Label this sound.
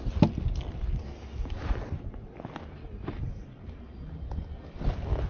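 fishing reel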